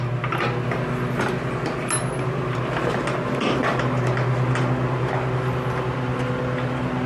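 Scattered clicks and knocks of hand tools on the Echo PB-755T backpack blower's engine as the spark plug is taken out, with a louder knock about three and a half seconds in. A steady low hum runs underneath.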